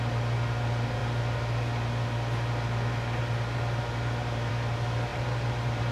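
Steady low hum with an even hiss, unchanging throughout, from a running fan-like appliance or electrical hum.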